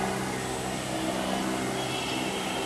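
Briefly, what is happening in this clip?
Mil Mi-17 helicopter's twin turboshaft engines and main rotor running steadily as it flies past overhead.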